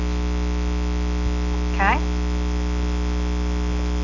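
Steady electrical mains hum, a low drone with a ladder of even overtones that does not change.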